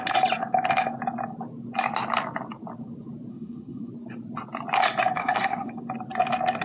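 Small plastic items handled in three short bouts of crackling and clicking, with quieter gaps between.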